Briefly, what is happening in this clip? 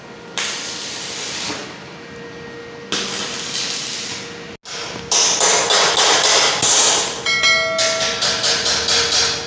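Two short bursts of arc-welding crackle on a steel window grill.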